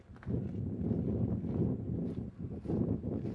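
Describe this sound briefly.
Wind gusting against the microphone.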